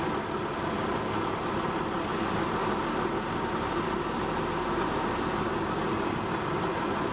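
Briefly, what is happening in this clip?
Small diesel shunting locomotive's engine running steadily as it travels along the line, with the rumble of its wheels on the rails.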